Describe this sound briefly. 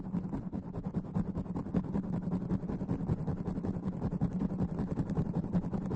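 Long fingernails scratching fast over a microphone's sponge cover, right at the capsule.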